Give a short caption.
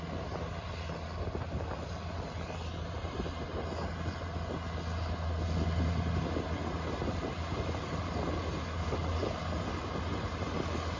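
Versatile 620 DT tracked tractor's 15-litre Cummins diesel running steadily under load while pulling an air seeder, a continuous low drone that swells a little as the machine passes close.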